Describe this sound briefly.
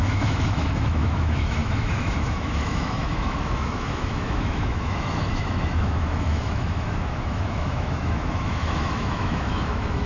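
Double-stack intermodal container train rolling past: the steady, loud, deep rumble of its well cars' steel wheels on the rails.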